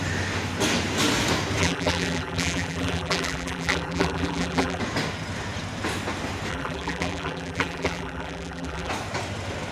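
Pakistan Railways passenger coaches rolling along a station platform, their wheels clicking over the rail joints over a steady low hum. The sound gets somewhat quieter in the second half.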